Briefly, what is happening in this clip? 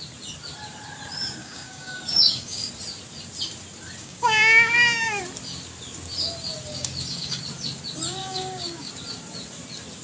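Birds chirping outdoors throughout.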